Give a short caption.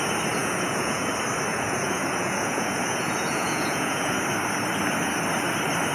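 Steady rushing of a waterfall, an even wash of falling water that holds the same level throughout.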